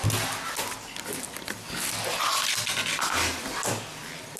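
Clear slime being stretched by hand and dropped back onto a tabletop: wet, sticky clicks and squelches, thickest around the middle, with one sharp click near the end.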